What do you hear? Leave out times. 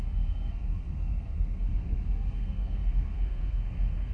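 Wind buffeting the microphone: a steady low rumble that flutters in level, with no distinct events.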